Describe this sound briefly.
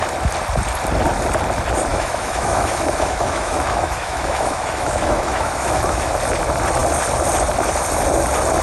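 Wind rumbling on the microphone over a steady wash of small lake waves.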